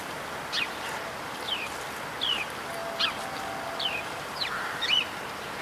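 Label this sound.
bird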